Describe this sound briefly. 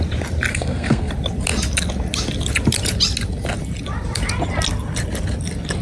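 Soft, scattered clicks and crunches of eating at the table: kitchen scissors snipping grilled beef slices onto a plate, along with chewing.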